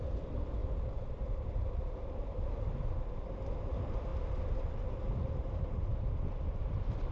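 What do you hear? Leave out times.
Wind buffeting the microphone and tyres rattling over a rough unpaved road while riding, with a steady mid-pitched hum throughout.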